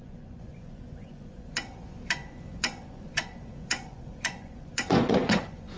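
A clock ticking a little under twice a second, then loud, rapid knocking on a front door in two quick bursts near the end.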